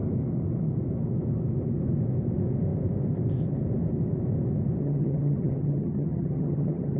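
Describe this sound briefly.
Airliner cabin noise in flight: the steady low roar of the engines and rushing air heard from inside the cabin.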